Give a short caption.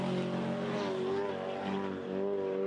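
Cars driven hard past at high revs, running close together, the engine note wavering and dipping briefly a few times.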